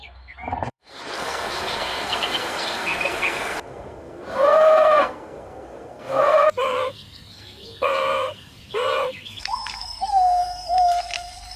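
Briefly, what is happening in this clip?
A run of separate wildlife sound clips: thin bird chirps over a background hiss.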